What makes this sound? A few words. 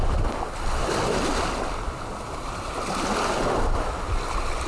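ocean waves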